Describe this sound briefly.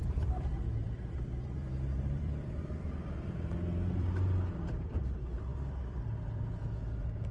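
Steady car road noise heard from inside the cabin while driving: low engine and tyre rumble.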